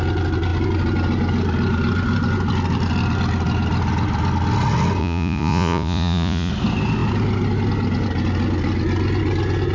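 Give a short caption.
Turbocharged pickup truck engine running steadily.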